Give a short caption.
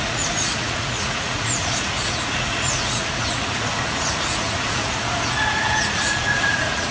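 Wild birds chirping.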